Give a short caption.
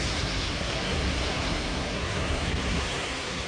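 Hurricane wind rushing steadily through palm fronds and trees.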